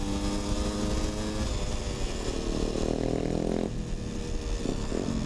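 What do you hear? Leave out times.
Motorcycle engine heard from the rider's seat, revs climbing through the gears and dropping sharply at each shift, several times over. The rider says its carburettor is jetted too big, so it bogs and doesn't come down off the revs properly.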